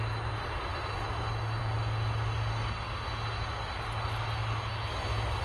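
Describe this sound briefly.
A Boeing 747-400ER's four jet engines running as the airliner taxis past, a steady rumble with a low hum.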